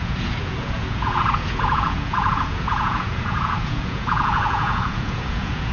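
Car alarm sounding in six short bursts of a rapidly pulsing tone, starting about a second in, the last burst longer than the rest, over a steady low rumble.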